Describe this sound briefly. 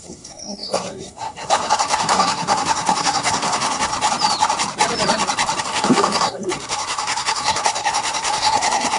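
A couple of knocks.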